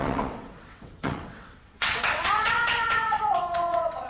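A body falling onto a wooden stage: a heavy thud with a scuffing tail that fades over about a second, and another short scuff a second later. About halfway in, scattered sharp hand claps start, together with a long drawn-out voice.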